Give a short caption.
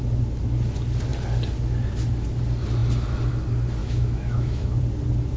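A low, steady machine hum that swells and dips slightly at a regular pace, with a few faint clicks over it.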